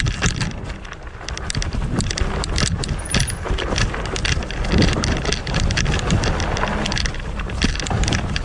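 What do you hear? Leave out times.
Mountain bike ridden fast over a rough dirt trail: tyre noise with constant rattling, clicks and knocks from the bike over bumps.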